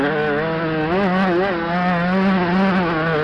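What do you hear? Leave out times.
Motocross dirt bike engine revving up and down under throttle as it rides the track, its pitch rising and falling with each change of speed.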